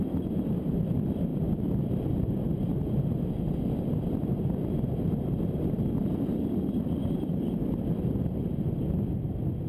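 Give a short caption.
Steady rush of wind and road noise from a car driving at highway speed, picked up by a camera mounted on the hood, with the engine and tyres mixed into the noise.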